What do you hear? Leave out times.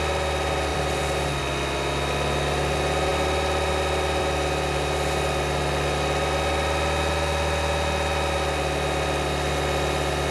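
Direct-injection (GDI) car engine running steadily above idle while intake cleaner is sprayed into the intake ahead of the throttle plate.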